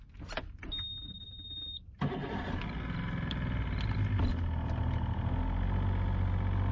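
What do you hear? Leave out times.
Boat engine starting: a few knocks and clicks, a short high beep.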